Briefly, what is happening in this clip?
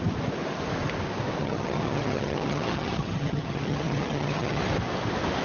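Ocean surf washing onto a beach, a steady hiss of water.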